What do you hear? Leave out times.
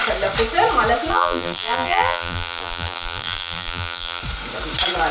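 Wooden spoon stirring chunks of eggplant in a thick sauce in a nonstick frying pan, knocking and scraping against the pan with many sharp clicks, while the food sizzles.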